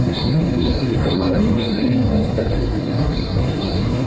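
Short high chirps repeating about twice a second, with a brief pause about two seconds in, over a low murmur of distant voices and room noise.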